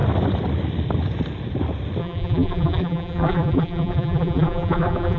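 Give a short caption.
Mountain bike rolling over a road of interlocking concrete paving blocks: a steady low tyre rumble with frequent clicks and rattles from the bike, plus wind on the microphone.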